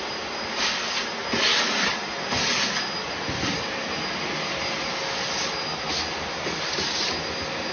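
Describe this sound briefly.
Bosch BGS21X320 bagless canister vacuum cleaner running with a steady whine, with a few brief louder surges of suction noise.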